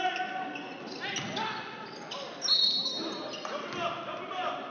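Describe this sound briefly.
Basketball being dribbled on a hardwood gym floor amid the echoing voices of players and spectators.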